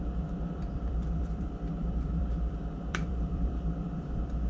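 Small clicks and taps of metal parts being handled on a Toyan FS-L400 model engine's water pump, with one sharp click about three seconds in, over a steady low hum.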